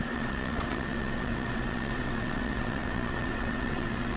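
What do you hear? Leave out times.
Outdoor condensing unit of a 1990 central air conditioner running steadily after a recharge with R290 propane refrigerant, its compressor and condenser fan giving an even hum with a low and a higher constant tone.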